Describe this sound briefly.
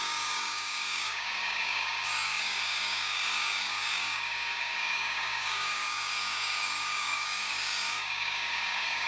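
Electric bench motor spinning a buffing wheel, with a small steel knife part pressed against the wheel: a steady motor hum under the hiss of the part being polished.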